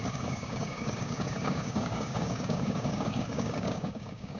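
Ride-on electric toy jeep driving through wet gravel and mud: a steady whine from its electric drive motors and gearboxes over the rough rumble of plastic wheels rolling on stones and mud, with scattered clicks and a knock near the end.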